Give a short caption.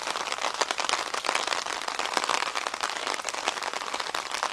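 Steady rain falling, a dense, even patter of drops on hard surfaces.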